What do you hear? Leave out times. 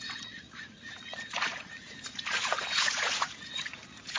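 Hands splashing and sloshing in shallow muddy water while groping for fish, in irregular bursts.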